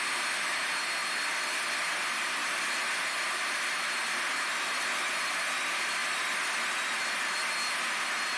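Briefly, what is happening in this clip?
Steam safety valve hung open, venting steam in a loud steady rush with a thin high whistle through it: the valve has failed to reseat.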